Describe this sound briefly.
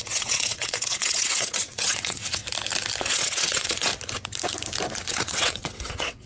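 A Pokémon trading-card booster pack's foil wrapper being torn open and crinkled, in a dense, irregular run of crackling and rustling with sharp little snaps, as the cards are pulled out.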